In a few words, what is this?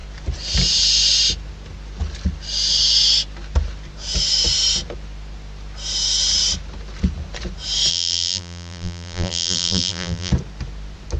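owl chick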